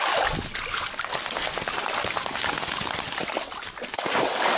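Water splashing and sloshing: a quick, irregular run of small splashes and drips, easing off near the end.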